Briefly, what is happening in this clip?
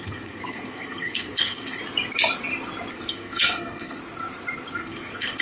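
Egg-battered pieces of jenang frying in shallow oil in a wok: irregular popping and crackling of spattering oil over a faint sizzle.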